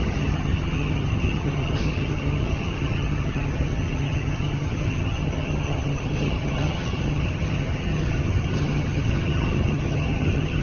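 Low rumble of road traffic passing on a nearby road, swelling about halfway through, over a steady high-pitched drone.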